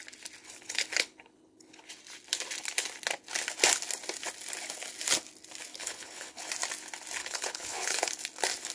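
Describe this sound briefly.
Paper mailing envelope being torn open and rummaged by hand: irregular crinkling, rustling and tearing.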